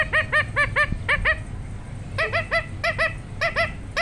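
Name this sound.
parakeet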